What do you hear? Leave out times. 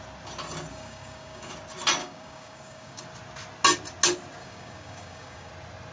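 Light metallic knocks and clanks as an aluminium Ducati fuel tank is handled and set down on a steel workbench.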